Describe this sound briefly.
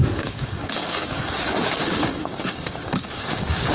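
A hand tool cutting suckers off the base of a young olive tree's trunk.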